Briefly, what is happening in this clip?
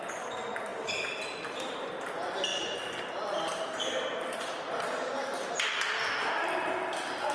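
Many table tennis balls clicking off bats and tables at once, several rallies overlapping in a large, echoing sports hall.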